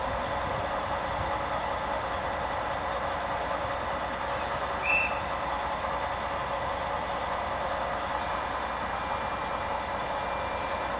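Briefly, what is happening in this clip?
AŽD 71 level crossing warning bells ringing steadily and without a break, the crossing's signal that a train is due while the red lights flash and the barriers are down.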